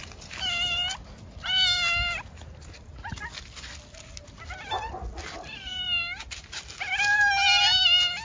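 Kitten meowing: a series of high-pitched meows, the longest and loudest one near the end.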